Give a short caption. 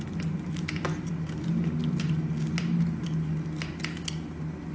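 Utility knife blade shaving curls off a bar of soap: a run of short, crisp scraping clicks at an irregular pace, over a faint low steady hum.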